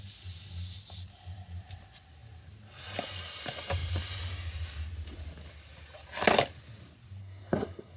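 Dolls and a plastic toy jeep being handled and moved about: rustling and scraping with a few light knocks, the two loudest near the end, over a low steady hum.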